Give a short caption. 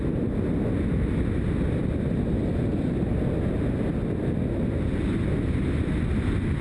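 Wind buffeting a helmet-mounted action camera as a Yamaha Ténéré motorcycle rides along a gravel track: a steady low rumble of wind noise with the bike's engine and tyres underneath.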